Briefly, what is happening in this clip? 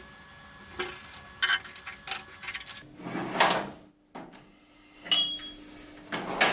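Metal tools and swarf being handled at a lathe: scattered clinks and scrapes.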